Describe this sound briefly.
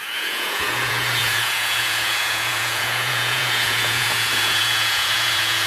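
A couple of switch clicks.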